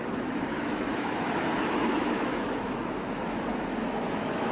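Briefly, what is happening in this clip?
Cars driving past on a narrow street, the traffic noise swelling and fading several times as vehicles pass close by.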